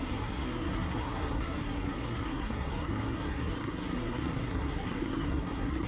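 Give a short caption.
Dirt bike engine running steadily while riding at road speed, with wind rumble on the microphone.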